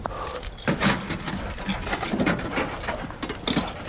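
Irregular footsteps and scuffs on a wet, grit-strewn asphalt road, with knocks and clatter of military gear being handled in a pickup truck bed near the end.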